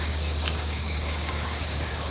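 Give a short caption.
Insects calling.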